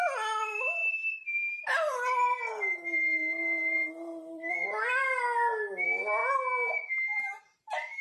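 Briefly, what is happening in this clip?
A man whistles a tune of short notes while a small white dog howls along.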